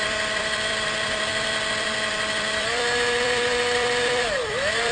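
Small battery-operated power drill spinning an empty spool to strip old fishing line off a reel: a steady motor whine that steps up in pitch about three seconds in and briefly sags twice near the end as the speed is eased.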